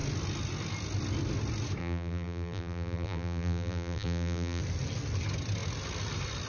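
Mountain bike being ridden: a steady low rumble of the tyres and 7-speed rear drivetrain, with a couple of sharp clicks near the middle.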